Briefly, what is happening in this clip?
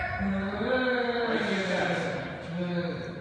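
Men's voices shouting at a bench press: the referee's command "Press".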